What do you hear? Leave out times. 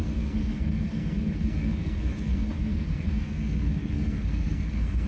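Manifest freight train rolling past, tank cars going by with a steady low rumble, heard through window glass.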